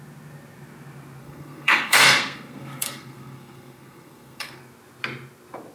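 Knocks from handling wood or tools: a loud double knock about one and a half seconds in, then a lighter one, and three small knocks near the end, over a faint low hum.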